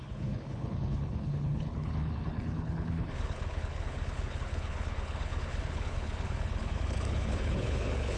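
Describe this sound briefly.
Motorcycle engine running, heard from the rider's helmet camera.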